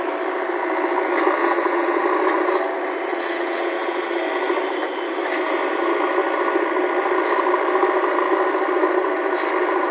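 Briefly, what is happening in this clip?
JCB 3DX backhoe loader's diesel engine running steadily under load as the machine drives and works its backhoe arm, with occasional short rattles and clanks from the arm and bucket.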